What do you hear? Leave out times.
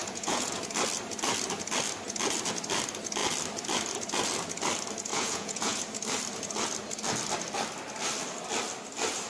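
YH-210C four-colour label printer with die-cutting and laminating stations running: a fast, even rhythm of mechanical strokes over a steady hiss, the machine cycling continuously.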